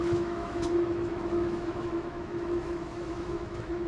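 A steady machine hum holding one pitch, over a low rushing noise.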